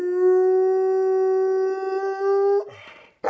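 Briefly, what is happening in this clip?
Dog howling.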